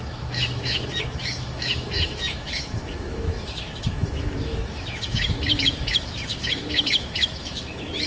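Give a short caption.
A flock of small songbirds chirping.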